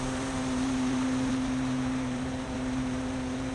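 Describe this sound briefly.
AcroMaster RC plane's electric motor and propeller running at a steady high pitch, with wind rushing over the wing-mounted microphone.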